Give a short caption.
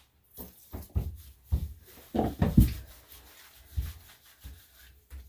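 Hands scrubbing shampoo lather into a wet puppy's curly coat.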